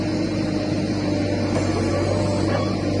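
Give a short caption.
JCB backhoe loader's diesel engine running steadily as the backhoe bucket scoops soil.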